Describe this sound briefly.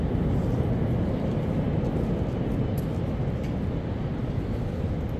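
Loud, steady low rumble of a passing heavy vehicle on a city street, slowly easing off.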